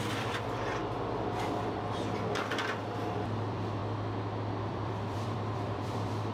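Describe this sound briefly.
Steady low hum of bakery machinery running.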